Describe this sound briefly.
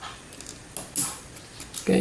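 Handling noise from a small metal airsoft gearbox and hand tools.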